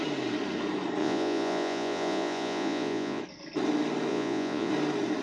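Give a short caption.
Team Associated ESS-One RC engine sound module playing its built-in default engine sound through its speaker: idling.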